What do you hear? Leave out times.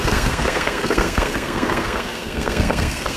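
Mountain bike riding down a dirt trail: steady tyre noise on dirt and stones, with frequent rattles and clatters from the bike over bumps.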